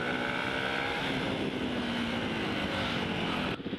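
Yamaha WR125 single-cylinder motorcycle engine running under way, its pitch drifting slightly down, with heavy wind rush over the helmet camera. Near the end the wind rush drops away abruptly, leaving the engine's low, pulsing beat.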